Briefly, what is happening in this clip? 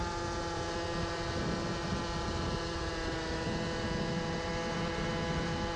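Small two-stroke engine of a Go-ped stand-up gas scooter running under throttle while ridden.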